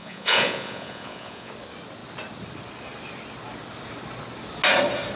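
Hammer striking steel on a coal hopper car's coupler gear during a knuckle repair: two sharp metallic clangs about four seconds apart, each ringing briefly.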